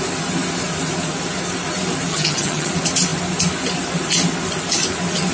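Pepper mill being twisted by hand, grinding black pepper: scattered short crackles from about two seconds in, over a steady low hum.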